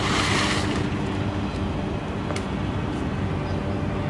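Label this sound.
wind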